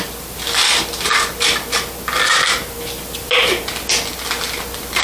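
Scattered short rustles and clicks of plastic supplement bottles being handled on a table, about eight irregular bursts over a few seconds.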